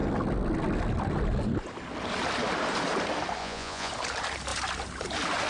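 Water splashing and surging in shallow surf as a large animal charges through it, with wind on the microphone; the splashing swells twice, about half a second after it begins and again near the end. Before that, a low rumble that cuts off abruptly about one and a half seconds in.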